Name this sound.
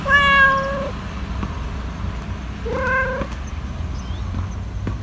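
cat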